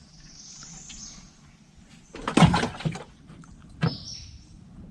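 Hard knocks and a short rattle in a kayak as a just-caught shellcracker is stowed. The knocks are loudest about two and a half seconds in, followed by a single sharp click just after four seconds.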